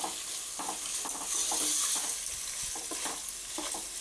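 Sliced onions and ginger-garlic paste sizzling in hot oil in a nonstick pot while a spatula stirs them, giving short scraping strokes about two or three times a second over a steady hiss.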